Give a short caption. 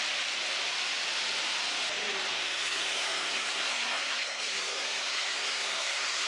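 HO-scale model trains running on the layout's track: a steady hissing rolling noise.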